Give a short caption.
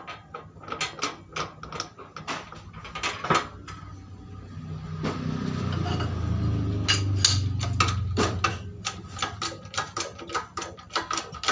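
Metal clacking and clinking as a hand-operated hydraulic bottle-jack press is worked, with a slight metallic ring on each stroke.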